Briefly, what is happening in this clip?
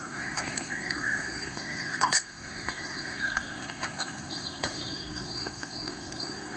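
Woodland birds singing and calling.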